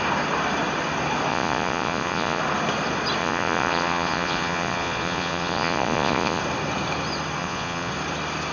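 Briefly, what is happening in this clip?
Steady, high-pitched chorus of insects.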